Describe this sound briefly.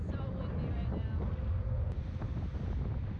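Heavy wind buffeting the camera microphone on a moving sportfishing boat, over a steady low rumble from the boat's engines.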